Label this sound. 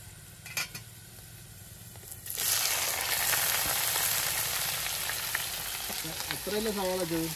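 frying onions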